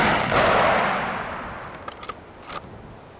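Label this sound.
rifle shot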